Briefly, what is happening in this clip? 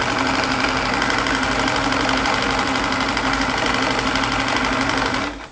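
Vintage Kenmore sewing machine running at a steady speed, stitching a multi-point stretch zigzag through stretchy power mesh.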